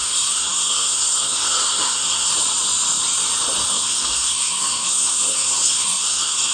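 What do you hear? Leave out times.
Dental handpiece running steadily in the mouth with water spray, a continuous high hiss and whine.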